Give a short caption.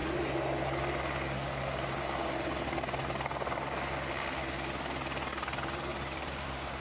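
Helicopter running steadily: a continuous deep hum of rotor and engine with an even rushing noise over it.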